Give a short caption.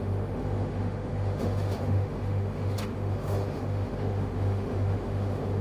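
A person eating noodles with chopsticks: chewing with a few short slurps and mouth noises.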